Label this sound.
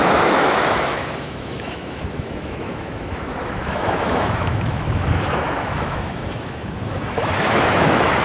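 ocean waves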